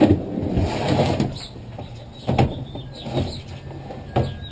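A truck-bed storage drawer sliding shut and a hard plastic carrying case being handled on the tailgate, with scraping through the first second or so, then several separate sharp knocks and clicks.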